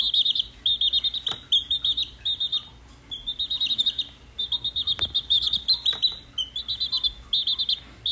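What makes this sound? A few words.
chick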